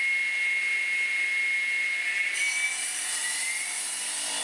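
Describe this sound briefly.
Wadkin BRA radial arm cross-cut saw starting up with a steady high whine.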